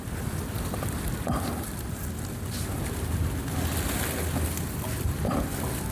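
Rustling of a white cloth bag being shaken and handled, a steady hiss-like crackle, with two soft thumps, about a second in and again near the end.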